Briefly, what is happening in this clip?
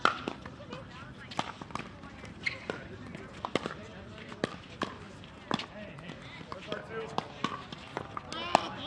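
Pickleball paddles striking plastic balls: many sharp pops at irregular intervals, some with a brief hollow ring, over indistinct voices of players.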